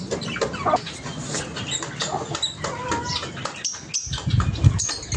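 Domestic chickens and other yard birds calling in short clucks and high chirps, with scattered knocks and rustling throughout.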